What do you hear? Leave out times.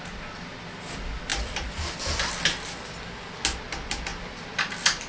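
Torque wrench and socket being worked on the cylinder head nuts of a Fiat 500 engine: irregular sharp clicks and metallic clinks, with a few dull thumps.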